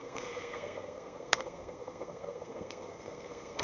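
Tortilla flatbread sizzling faintly in a hot cast-iron skillet on a gas grill burner, with one sharp click about one and a half seconds in and a short, louder knock near the end.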